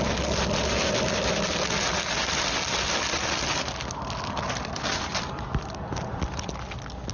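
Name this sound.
handling noise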